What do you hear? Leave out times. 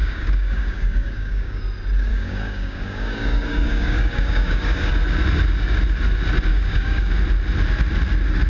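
ATV engine running steadily at speed.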